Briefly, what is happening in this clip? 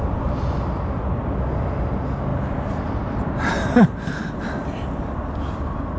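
Steady low rumble of motorway traffic.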